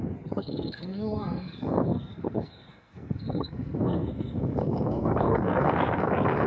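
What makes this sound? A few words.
wind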